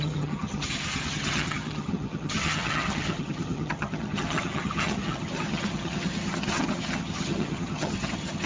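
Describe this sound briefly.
A small motor running steadily with a low, even hum, with scattered sharp clicks and knocks over it.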